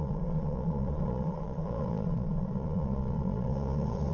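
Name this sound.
wind noise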